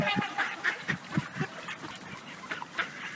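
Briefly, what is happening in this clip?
Flock of mallard ducks quacking.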